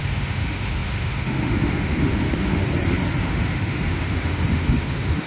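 Razor touchless car wash's high-pressure spray arm jetting water over a car: a steady hiss of spray with a low rumble underneath that drops away near the end.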